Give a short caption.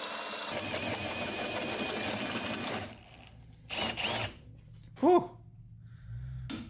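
Milwaukee cordless drill driving a Lenox hole saw into a thick cast turbo exhaust manifold: a steady grinding cut with a high squeal, stopping and starting several times.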